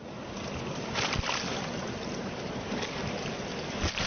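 Swollen river in flood: muddy floodwater rushing in a steady roar, with a couple of low thumps about one and a half seconds in and near the end.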